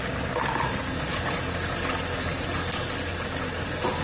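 A pot of chicken feet adobo bubbling steadily at the boil, with long beans just stirred in. A sharp knock comes near the end as the spatula works the pot.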